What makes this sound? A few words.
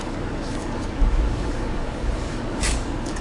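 card pack wrapper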